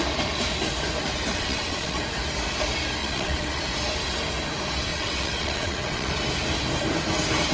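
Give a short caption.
Freight train of coal hopper cars rolling past.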